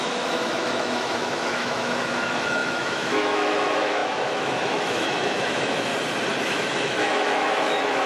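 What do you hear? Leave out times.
Norfolk Southern diesel-electric locomotives working hard as they haul an empty coal train up a grade.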